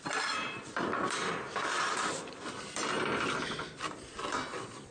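Steel rebar being bent with a homemade pipe bender on wooden formwork planks, then handled: a series of metal scrapes and clanks, with a sharp knock about two and a half seconds in and another near the end.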